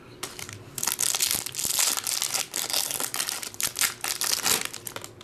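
Trading-card pack wrapper crinkling as it is torn open and handled: a dense run of sharp crackles from about half a second in, dying down near the end.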